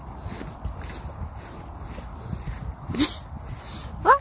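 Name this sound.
footsteps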